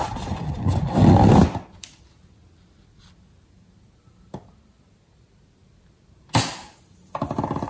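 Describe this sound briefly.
Hands rubbing and squeezing a latex balloon.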